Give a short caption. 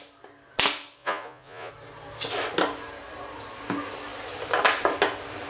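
Sharp wooden clacks and knocks as small hexagonal wooden frames are set down and pushed against each other on a wooden workbench, about ten in irregular succession.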